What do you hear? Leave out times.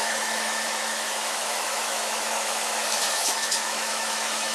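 Handheld hair dryer running steadily: a continuous rush of air with a low motor hum.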